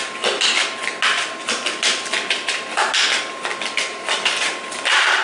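A deck of tarot and oracle cards shuffled by hand, cards sliding and snapping against each other in quick irregular flicks, with a louder riffle near the end before the shuffling stops.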